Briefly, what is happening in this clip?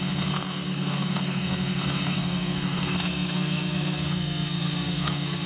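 Multirotor drone's motors and propellers running steadily, heard from the drone's own microphone, with a high steady whine over the propeller drone.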